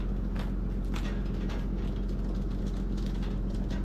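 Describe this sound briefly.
Fishing boat's engine and machinery droning steadily at a low pitch, with scattered sharp knocks and slaps as skipjack tuna are swung aboard and land on the deck.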